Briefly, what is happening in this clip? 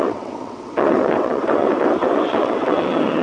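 Bell P-39 Airacobra's cannon and machine guns firing, with shells bursting in the water: a dense, rapid clatter of shots and bursts.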